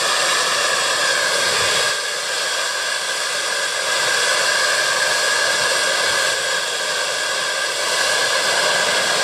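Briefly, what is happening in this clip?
Boiler blowdown on a 1.5-scale live steam locomotive: steam and water blasting out of the opened blowdown valve on the mudring, emptying the boiler at under 40 psi. It starts suddenly as the valve opens and goes on as a loud, steady hiss with a wavering tone in it.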